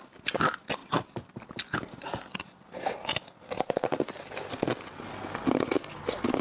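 Hard clear ice being bitten and chewed, a series of sharp crunching cracks. Near the end there is a steadier crackling rustle of crushed ice being stirred by fingers in a plastic tub.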